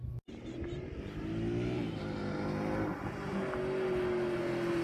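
Mercedes-Benz C63 AMG's 6.2-litre naturally aspirated M156 V8 through a full straight-through stainless exhaust, pulling steadily and growing louder as the car drives toward the listener. The note eases slightly lower near the end, and the sound drops out briefly about half a second in.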